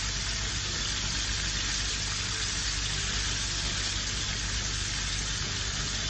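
Floured mackerel pieces frying in hot vegetable oil in a pan, a steady sizzle. The fish is nearly done and crisping up on a medium flame.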